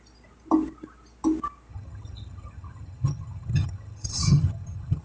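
Close-up eating sounds: fingers picking rice and manioc flour off a clear plate with a few light clinks, and wet mouth clicks of chewing. In the second half come several soft low knocks against the plate or table.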